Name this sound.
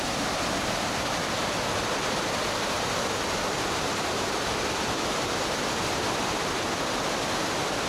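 waterfall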